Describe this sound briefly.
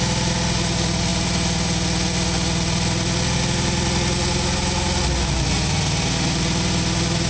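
Harley-Davidson motorcycle's V-twin engine running steadily.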